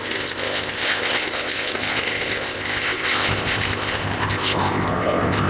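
Busy city street ambience heard while walking: a steady wash of traffic noise with faint voices, and a low engine rumble that comes in about halfway through.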